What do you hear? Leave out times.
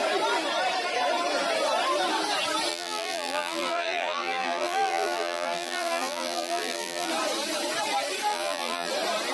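Many people talking at once in dense, overlapping chatter, with no single voice standing out.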